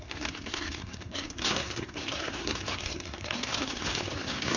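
Thin clear plastic bags crinkling and rustling in irregular crackles as hands pull them off a reborn baby doll's limbs.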